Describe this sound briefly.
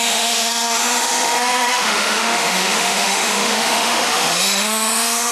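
Several fifth-scale petrol RC cars' small two-stroke engines racing together, overlapping whines that repeatedly rise and fall in pitch as each car revs up and backs off.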